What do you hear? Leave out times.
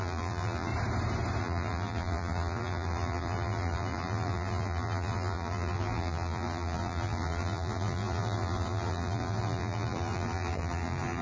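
Heavy six-cylinder Cummins diesel of an ACO 460 articulated tractor idling steadily.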